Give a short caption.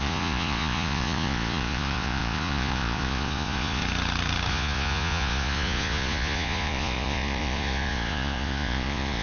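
Toro Grandstand Multiforce stand-on unit's engine running steadily, its front snow blower attachment working through heavy, wet snow.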